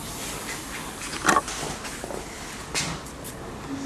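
Vinyl car-wrap film being handled and smoothed by gloved hands: quiet rustling, with one short sharp crackle about one and a half seconds in and a smaller one near three seconds.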